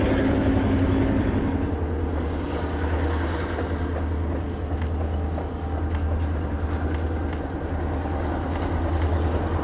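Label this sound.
locomotive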